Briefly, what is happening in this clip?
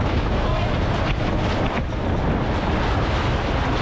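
Strong wind buffeting the microphone on a sailboat's deck in a gust, a steady low rumble, with water rushing along the hull and a few short knocks.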